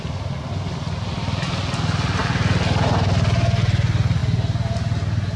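A motor vehicle's engine passing by, a low steady hum that grows louder to a peak about three and a half seconds in and then fades.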